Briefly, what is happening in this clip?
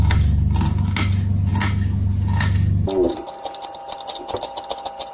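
Kitchen knife chopping fresh parsley on a plastic cutting board.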